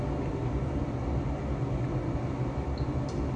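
Steady low hum of room air handling, with a faint short tick about three seconds in.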